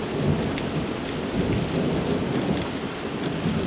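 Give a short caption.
Heavy rain pouring onto a flooded street, with thunder.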